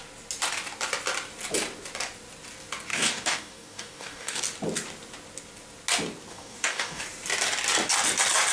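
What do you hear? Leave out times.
Rustling and light clicking of a small paper candy box and its wrapping being handled and opened.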